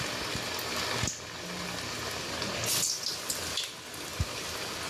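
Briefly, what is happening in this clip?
Green gram sprout vadas deep-frying in oil in an aluminium kadai on low heat: a steady sizzling hiss with a few light crackles.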